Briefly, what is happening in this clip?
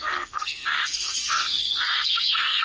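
Pond ambience: a dense chorus of frogs with birds chirping over it, many overlapping short calls and a steady underlying trill.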